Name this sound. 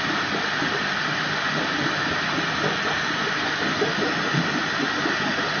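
hiss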